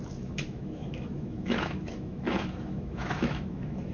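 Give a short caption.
Close-up chewing of a tortilla chip loaded with spinach artichoke dip: scattered short, crisp crunches with wet, squishy chewing between them. A steady low hum runs underneath.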